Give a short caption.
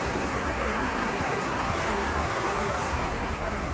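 Gusty wind buffeting the microphone.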